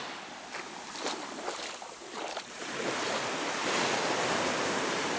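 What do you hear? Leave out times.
Small waves on a calm sea breaking and washing up the shore close by.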